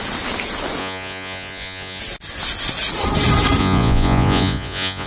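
A steady hiss, then after a cut about two and a half seconds in, an open cooking fire of glowing embers in a hearth burning with a low rumble and scattered crackles.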